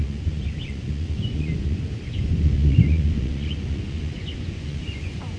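Wind rumbling across the microphones in open country, swelling about halfway through, while a bird keeps up short high chirps about two a second.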